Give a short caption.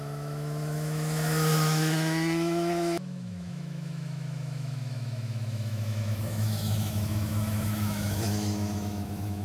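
Motorcycle engines passing on a winding mountain road, their note rising under acceleration and falling back several times.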